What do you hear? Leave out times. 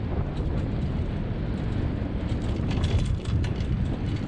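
Wind rushing over the microphone on top of the steady rumble of a dog rig's wheels rolling over a dirt-and-gravel trail.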